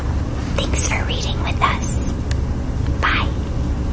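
A woman whispering a few short phrases.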